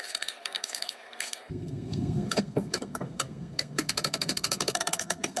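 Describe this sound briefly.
Metal palette knife tapping and squishing through thick wet acrylic paint, a fast run of sticky taps and clicks. It comes in three runs.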